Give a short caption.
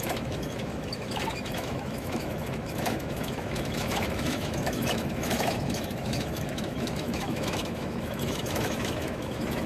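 Suzuki Katana's small four-cylinder engine running steadily while driving, heard from inside the cabin, with continual rattling and knocking from the body and fittings over the rough lane.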